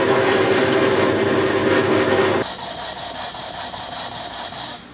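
Drill press running, its bit boring a small hole into the hardwood body of a Japanese hand plane to seat the chip-breaker bar. About two and a half seconds in it gives way to a quieter, rapid back-and-forth scraping of the wooden plane body rubbed on sandpaper, about four to five strokes a second.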